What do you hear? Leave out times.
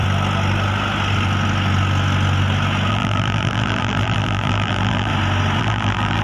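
Mahindra 555 DI tractor's diesel engine running steadily while the tractor is stuck in deep mud.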